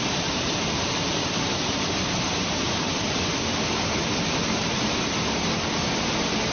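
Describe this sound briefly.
Wheat flour milling line running: a steady, loud, even rush of machine noise, with a faint low hum.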